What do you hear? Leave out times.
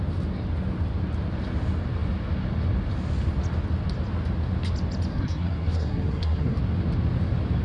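Steady low outdoor rumble with a few faint ticks.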